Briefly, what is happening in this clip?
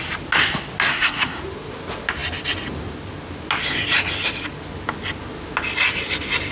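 Chalk writing on a chalkboard: short scratching strokes and frequent sharp taps as words are written out, fairly quiet.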